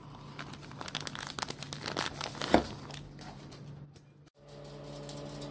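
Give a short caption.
Plastic food pouch crinkling as a frozen block of cooked dog food is squeezed out onto a plate.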